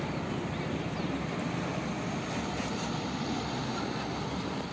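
Heavy tanker truck driving along a road: a steady diesel engine rumble mixed with tyre and road noise.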